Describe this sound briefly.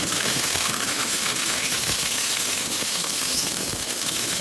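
Twin-shaft shredder's cutter discs tearing apart plastic toys, a dense, continuous crackling and snapping of breaking plastic.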